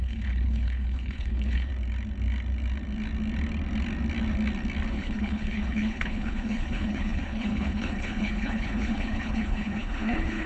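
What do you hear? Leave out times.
Wind buffeting the microphone of a bike-mounted camera on a fast road descent, over tyre rumble on asphalt. The rumble is uneven.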